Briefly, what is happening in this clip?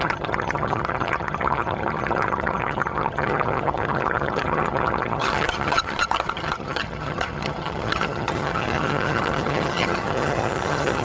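Pasta cooking water boiling hard in an aluminium mess tin, a steady bubbling with many small pops as the starchy liquid thickens and boils down.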